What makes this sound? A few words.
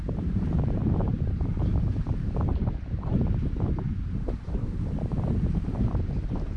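wind noise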